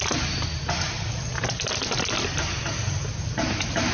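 Dry leaf litter and twigs crackling and rustling in two quick bursts of sharp clicks, one at the start and one about two seconds in, over a steady low rumble.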